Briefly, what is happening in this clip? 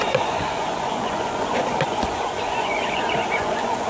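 Male lion feeding on a buffalo carcass.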